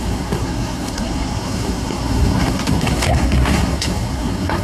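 A few sharp clicks and thuds about three seconds in, typical of a front door's lock and latch being worked and the door knocking open. Under them runs a steady low street rumble, with cicadas faintly in the background.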